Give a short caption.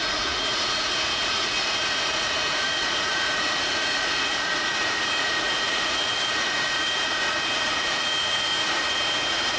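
Boeing 737-200's Pratt & Whitney JT8D turbofan engines at idle as the jet taxis: a steady high whine of several tones over a rushing noise, growing slowly louder as the aircraft comes closer.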